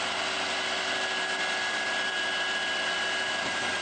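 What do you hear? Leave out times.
Front-loader garbage truck's diesel engine held at high revs with a steady hydraulic whine while the arms hold the container tipped over the cab.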